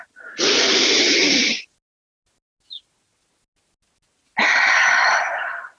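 A woman breathing deeply and audibly while moving through a yoga lunge. Two long breaths, each a little over a second, come about three seconds apart.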